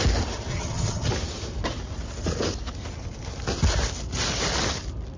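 Plastic shopping bags rustling and crinkling as they are lifted from a shopping cart and loaded into a car's cargo area, with four thuds as bags are set down, the first and last the loudest.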